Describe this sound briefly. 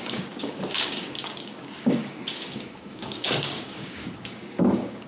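Ragdoll kittens playing: paws and claws scrabbling and skidding on a hardwood floor and rug, with irregular knocks and thumps.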